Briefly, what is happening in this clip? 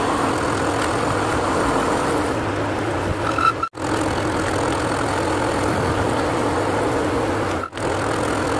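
Manual metal lathe running under cut.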